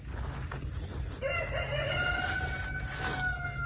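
A rooster crowing faintly: one long crow that starts about one and a half seconds in and holds steady for over two seconds.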